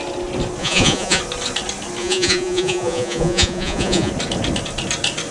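Cessna 172S Skyhawk SP's four-cylinder Lycoming engine at taxi power, a low rumble with a faint steady hum. Many irregular sharp clicks and crackles run over it.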